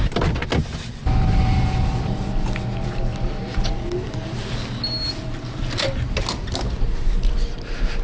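A car door unlatching and shutting with two sharp clicks, then a steady low hum with scattered light knocks and a louder knock about five and a half seconds in.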